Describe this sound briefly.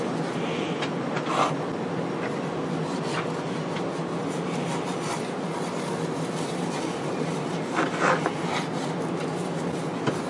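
A bare hand rubbing hand-cleaner paste over the old finish of a mahogany veneer cabinet panel: a steady soft swishing of skin and paste on wood, with a few faint light taps, as the paste is worked in to lift grime from the finish.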